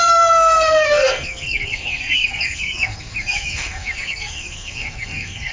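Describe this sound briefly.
A flock of young Brahma chicks peeping continuously.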